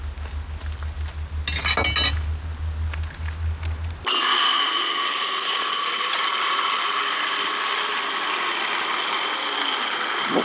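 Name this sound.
water pouring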